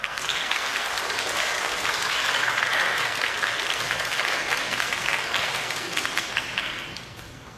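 Audience applause, beginning abruptly, holding steady for several seconds, then dying away near the end.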